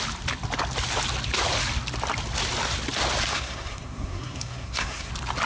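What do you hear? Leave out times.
Water sloshing and splashing as a plastic bucket is repeatedly scooped through a shallow muddy pool and its water thrown out over the bank, bailing the pool.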